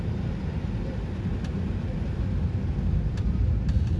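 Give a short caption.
Jet airliner's engines spooling up to takeoff thrust, heard from inside the cabin.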